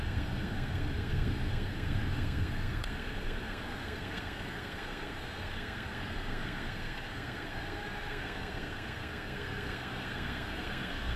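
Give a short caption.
Heavy storm rain and wind as a steady hiss.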